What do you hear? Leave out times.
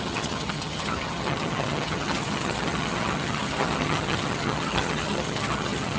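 Sand and rock pouring from a Hitachi excavator's bucket into a dump truck's steel bed, a steady rain-like rush over the low, steady running of the excavator's diesel engine.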